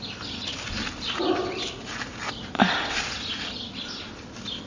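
Small birds chirping with soft rustling of soil and pine needles as a gloved hand clears a flower pot; a short call falling sharply in pitch stands out about three seconds in.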